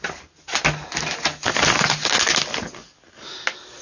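Plastic snack pouch of bacon jerky crinkling as it is handled and turned in the hand: irregular crackles for about three seconds, then a single click near the end.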